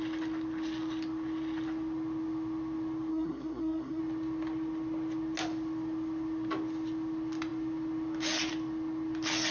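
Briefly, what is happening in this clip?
A steady hum throughout.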